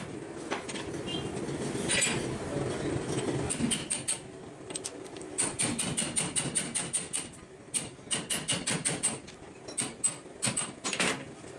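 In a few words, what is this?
hammer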